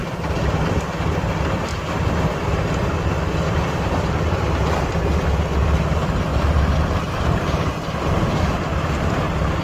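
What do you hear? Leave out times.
An engine-driven concrete mixer running steadily, with a strong low hum, while it mixes a batch of cement.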